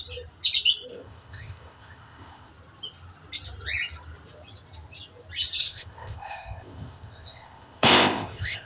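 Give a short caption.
Pigeons moving about a loft, with bursts of wing flapping as they fly up and land on a perch, over many short, high bird chirps throughout.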